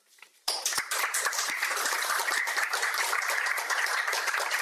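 Audience applause: many hands clapping in a dense patter that breaks out suddenly just under a second in.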